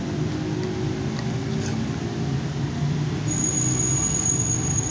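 A steady low background hum. About three and a half seconds in, a high, thin, unwavering whistle joins it for under two seconds and then stops.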